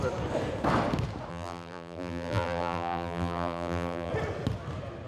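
Basketball bouncing on a hardwood gym floor in separate sharp strikes, with one louder, fuller hit about half a second in. Players' voices and shouts sound between the strikes.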